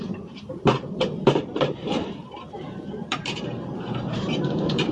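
Plates and cutlery clinking and knocking as they are set down on a table: a quick run of sharp clinks in the first two seconds and another about three seconds in.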